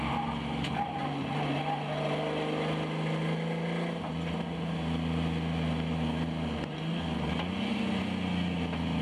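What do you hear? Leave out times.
Car engine heard on board during a lap of a race circuit, the revs climbing and dropping again and again through the corners and gear changes.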